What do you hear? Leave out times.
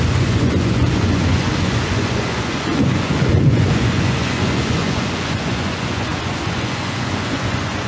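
Heavy downpour: a steady, even hiss of hard rain.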